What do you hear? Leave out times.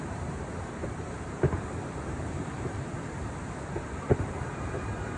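Distant fireworks shells bursting.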